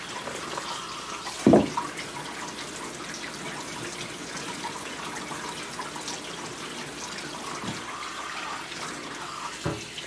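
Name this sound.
water tap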